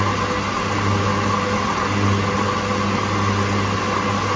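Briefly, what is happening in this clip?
Hoover-built Teco 9 kg front-loading washing machine running its wash, the drum turning the wet load with water sloshing.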